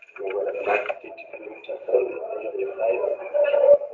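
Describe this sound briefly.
Indistinct background voices.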